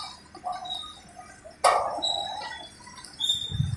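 Clinks and knocks of stainless steel chair parts being handled during assembly, with a sharp loud knock about one and a half seconds in and another near the end.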